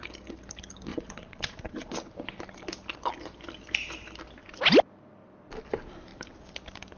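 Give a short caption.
Close-miked eating: wet chewing and biting of soft, gummy food, with many small sticky mouth clicks.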